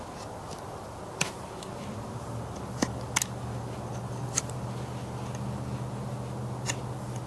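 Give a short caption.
A knife whittling a small piece of wood: sharp, separate clicks as the blade takes short cuts, about nine of them at an uneven pace.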